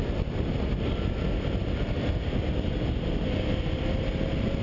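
1970 Porsche 911 with a twin-plugged 2.6-litre air-cooled flat-six running at speed, heard through heavy wind buffeting and road noise on an outside-mounted camera. In the second half a faint engine note climbs slowly.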